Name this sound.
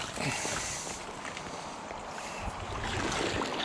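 water splashing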